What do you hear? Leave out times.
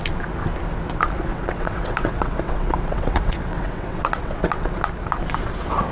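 Close-miked eating sounds: irregular wet mouth clicks and smacks as a soft cheese mousse is eaten off a wooden spoon, with the spoon scooping in the glass jar. A low steady hum runs underneath.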